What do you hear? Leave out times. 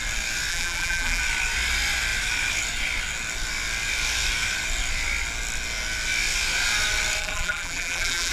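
Electric sheep-shearing handpiece running with a steady whir while shearing a lamb's fleece.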